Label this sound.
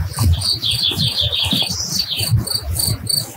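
cricket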